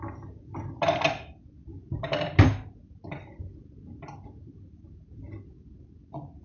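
Chopped horseradish root being scraped off a wooden cutting board and dropped into a blender beaker: a few knocks and clinks, the loudest about two and a half seconds in, then faint scattered taps.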